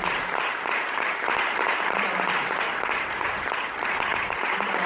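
Audience applauding, with many sharp individual claps standing out over the general clapping.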